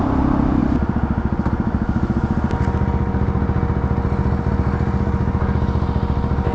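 KTM Duke 390 single-cylinder motorcycle engine running, dropping from a light rev to a steady, evenly pulsing idle about half a second in as the bike stops at the booth.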